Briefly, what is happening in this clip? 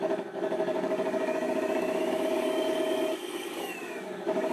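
Simulated Tatra 813 air-cooled V12 diesel engine sound from an ESP32 RC-truck sound controller, revved up and down. Long stretches at raised revs carry a whine that climbs slowly and drops sharply as the throttle closes, before the engine settles back to a lower run.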